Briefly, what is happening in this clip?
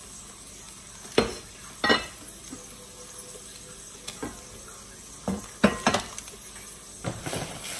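Kitchen cooking sounds: a few scattered knocks over a faint steady hiss.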